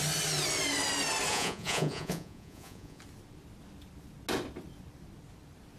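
Cordless drill driving a screw to fasten a metal gate handle to the plywood benchtop: one long whine falling in pitch, then two short trigger blips. A single sharp knock follows a couple of seconds later.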